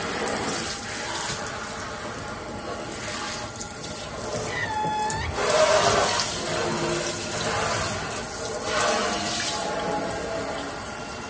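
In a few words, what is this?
kitchen faucet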